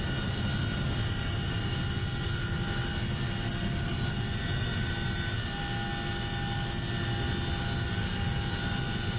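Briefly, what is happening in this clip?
CH-47 Chinook helicopter heard from inside its cabin with the rear ramp open: its twin turboshaft engines and drive train give a loud, steady whine with several high tones over a heavy low rumble.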